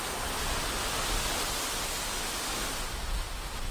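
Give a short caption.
Large waves breaking and surging against a rocky shoreline, a steady rushing wash of surf, with wind rumbling on the microphone.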